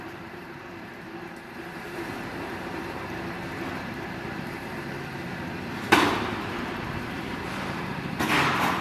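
Roofing-sheet roll forming machine running with a steady hum while a formed steel sheet is fed out through its rollers. A sudden sharp bang comes about six seconds in, and a longer, rougher burst of noise follows near the end.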